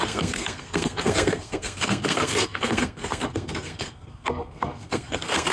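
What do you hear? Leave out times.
Plastic squeeze pouches being laid one after another into a plastic storage bin: a continuous run of crinkling packaging and small clicks and clacks as the plastic spout caps knock against each other and the bin.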